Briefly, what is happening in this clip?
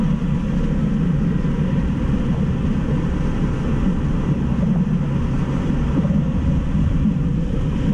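Cabin noise of a Tesla Model 3 Mid Range RWD being driven hard through corners at around 50 mph: a loud, steady rumble of road, tyre and wind noise. A faint steady whine sits above it, and there is no engine sound.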